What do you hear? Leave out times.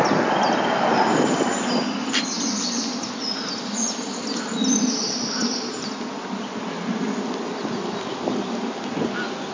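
Aircraft noise from a nearby airport: a steady rushing that slowly fades. Small birds chirp and twitter over it in short spells.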